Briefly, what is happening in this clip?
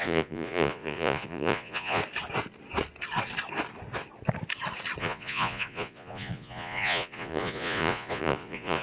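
Close-miked biting and crunching of pink ice, with wet chewing and mouth sounds: a dense run of crisp cracks and crackles throughout.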